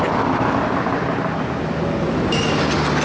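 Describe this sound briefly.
Road traffic: vehicles pass one after another, the noise swelling and fading.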